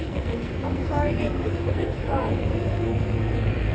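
Dirt bike engine idling, a steady low rumble.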